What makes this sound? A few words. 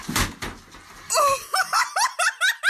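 falling TV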